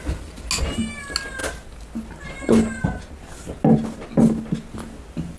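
Metal spoon clinking and scraping against a glass bowl while scooping fruit out of syrup, with several sharp clinks, the loudest about three and a half seconds in. About a half and two and a half seconds in come two faint, slightly falling high squeaks.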